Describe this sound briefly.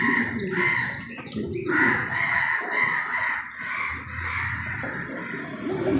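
Fancy pigeons cooing, low and wavering.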